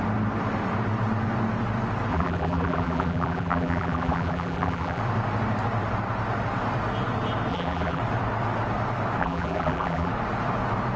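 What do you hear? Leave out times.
Car engine and road noise: a steady low drone whose pitch drifts only slightly, as of a car travelling at an even speed.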